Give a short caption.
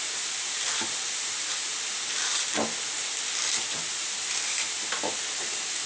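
Carrot slices frying in a little oil in a pan, a steady sizzle. Over it come a few irregular knocks of a chef's knife chopping celery on a plastic cutting board.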